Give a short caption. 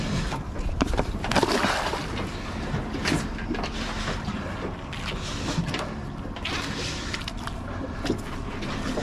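Boat engine running low, with wind and water noise.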